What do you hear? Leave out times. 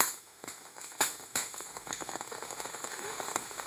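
Paintball marker shots: about five sharp, irregular pops.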